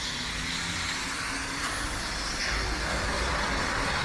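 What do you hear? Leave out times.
City street traffic on a wet road.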